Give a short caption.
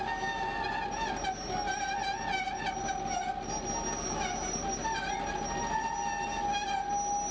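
Railway turntable squealing as it rotates with a Da-class diesel-electric locomotive on it: a continuous, wavering metallic screech that wanders slightly in pitch, over a steady low rumble.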